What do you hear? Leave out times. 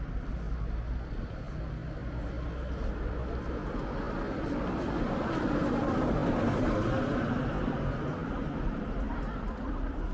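Street traffic beside a roadway: a steady low rumble.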